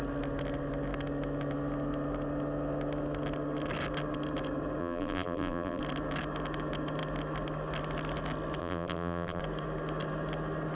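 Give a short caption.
Motorcycle tricycle's engine running steadily at cruising speed with a constant low drone, with scattered clicks and rattles from the ride.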